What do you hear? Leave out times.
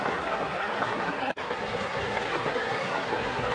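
Small waterfall stream splashing and rushing over rocks and clay, a steady water noise.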